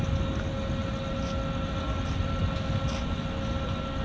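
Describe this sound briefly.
Docked roll-on/roll-off ferry's engines and generators running steadily: a low rumble with a steady hum over it.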